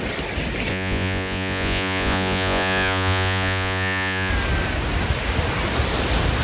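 Small waves breaking and washing up a sandy beach, with wind buffeting the microphone in a low rumble. A few faint, short, high whistling sounds come through near the middle.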